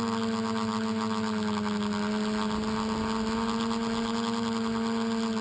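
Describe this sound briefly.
Multirotor drone's electric motors and propellers humming steadily, heard close up from the onboard camera.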